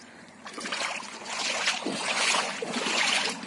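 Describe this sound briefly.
Water running along a narrow earthen irrigation channel during a wheat field's first watering.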